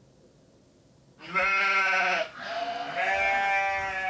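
Sheep bleating after about a second and a half of silence: one loud bleat, then a longer, quieter one.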